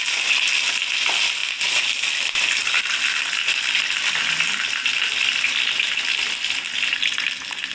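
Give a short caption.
Salmon fillets shallow-frying in hot oil in a frying pan: a steady, dense sizzle and crackle.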